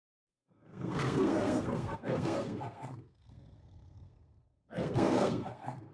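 The Metro-Goldwyn-Mayer logo's lion roaring twice. The first roar starts about a second in and lasts over two seconds. A quieter low rumble follows, then a second short roar near the end.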